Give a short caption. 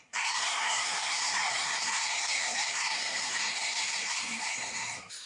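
Aerosol whipped-cream can spraying.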